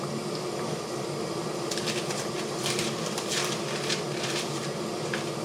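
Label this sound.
book pages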